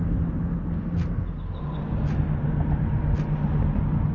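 A boat engine running steadily out on the water, holding one low, even pitch that drops slightly about one and a half seconds in, over a low rumbling noise. A faint sharp tick repeats about once a second.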